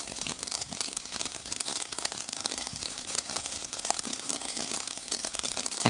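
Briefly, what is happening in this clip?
Dominator "Christmas in July" (DM212F5) firework fountain spraying sparks: a continuous hiss dense with crackling.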